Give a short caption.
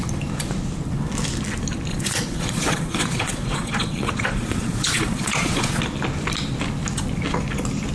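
Close-miked chewing of chewy Korean spicy rice cakes (tteokbokki): wet mouth sounds with irregular sharp clicks and taps scattered through, over a steady low background hum.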